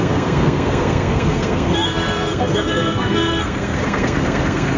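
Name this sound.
traffic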